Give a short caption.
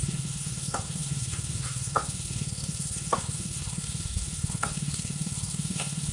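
Hand axe chopping into a coconut palm trunk.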